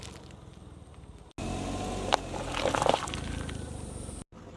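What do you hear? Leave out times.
A car tyre rolling slowly over small objects and crushing them, heard as three separate spells of crackling and crunching.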